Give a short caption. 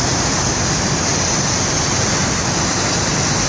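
Steady rush of water as the ferry's wake foams and churns along the hull, with a low steady hum underneath.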